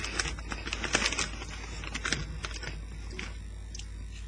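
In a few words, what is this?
chewing chips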